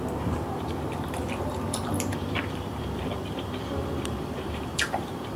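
Scattered small clicks, clinks and soft squishing of food and utensils being handled, with the sharpest click about four and a half seconds in.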